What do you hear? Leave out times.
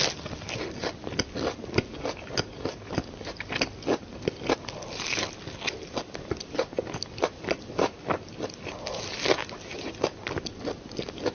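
Close-miked bites and chewing of a garlic shrimp burger: a dense, irregular run of sharp crunches.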